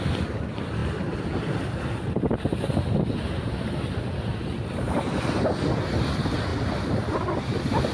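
Wind buffeting the microphone over the steady rush of water churning along the hull of a moving river passenger launch.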